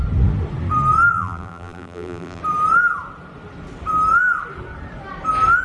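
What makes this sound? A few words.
bird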